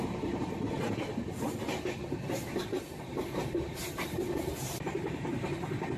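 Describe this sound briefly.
Passenger train coaches running at speed, heard from an open door: a steady rumble of wheels on the track with a clickety-clack over the rail joints.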